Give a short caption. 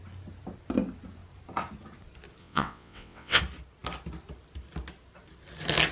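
Chef's knife cutting carrots on a plastic cutting board.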